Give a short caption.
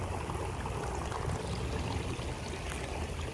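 Steady rush of flowing water, with a low rumble of wind on the microphone.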